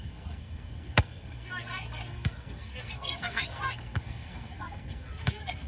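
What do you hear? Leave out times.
Sharp slaps of hands striking a beach volleyball during a rally, about eight spread through the stretch.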